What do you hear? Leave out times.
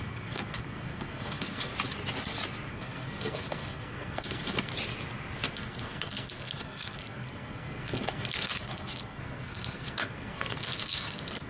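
Cardboard camera packaging being opened and handled: flaps lifting, inner boxes and paper sliding, with scattered rustles, scrapes and small taps. A steady low hum runs underneath.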